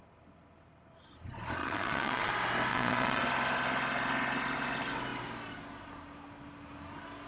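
Car engine starting up about one and a half seconds in, running loud for a few seconds, then settling into a steady lower hum as the car moves off.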